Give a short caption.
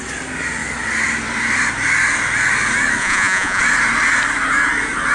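Many crows cawing together in a dense, continuous outcry of overlapping calls, raised over an injured crow lying on the ground.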